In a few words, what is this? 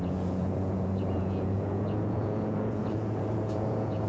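model airplane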